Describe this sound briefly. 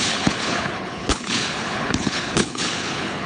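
Aerial firework shells bursting overhead in quick succession: dozens of sharp bangs at uneven intervals, with a steady noisy wash between them.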